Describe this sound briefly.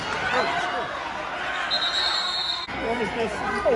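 Basketball bouncing on a hardwood gym floor during a game, with spectators talking and calling out around the microphone.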